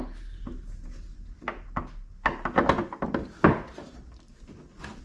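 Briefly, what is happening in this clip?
Hands working an LED bulb socket back into the turn-signal housing of a headlight: scattered plastic knocks and clicks.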